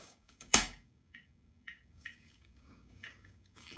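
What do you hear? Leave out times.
Homemade Geiger counter being switched on.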